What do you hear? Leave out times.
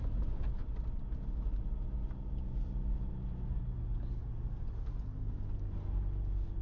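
4x4's engine running under load as it climbs a snow-covered mountain track, heard from inside the cabin, its note rising and falling a little with speed.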